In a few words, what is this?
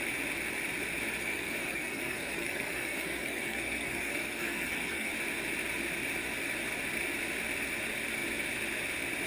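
wind tunnel fan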